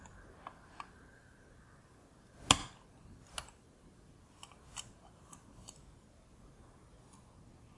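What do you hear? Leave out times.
Steel lock pick working inside a pagoda-style cam lock held under tension by a brass wire tension wrench: scattered small metallic clicks and a faint scraping as the pick pushes on the lock's brass rings.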